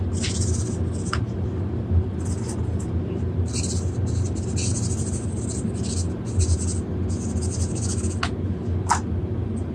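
Bristle paintbrush scrubbing and dabbing paint on a paper-plate palette and a canvas: faint scratchy strokes one after another, with a few light taps near the end.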